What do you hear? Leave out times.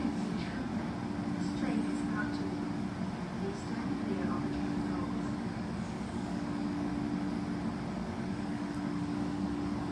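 East Rail electric train standing at a station platform with its doors open.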